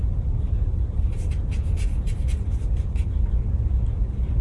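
Stick of fine charcoal scratching across drawing paper in a run of short strokes, most between about one and three seconds in, over a steady low rumble.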